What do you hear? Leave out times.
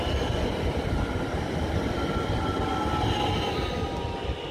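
Regional electric multiple unit running past along the platform track.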